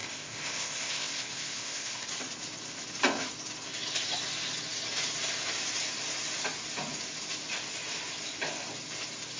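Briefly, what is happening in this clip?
Chicken breasts and bacon sizzling steadily in a hot frying pan with their juices, with scattered sharp clicks of metal tongs against the pan as the pieces are moved.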